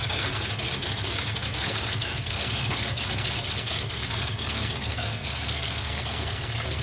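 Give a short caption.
Stock Ford 460 big-block V8 idling steadily through Hedman headers and a dual 2½-inch exhaust with Thrush Welded Series mufflers.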